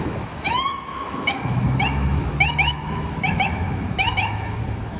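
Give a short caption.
Small dog yipping.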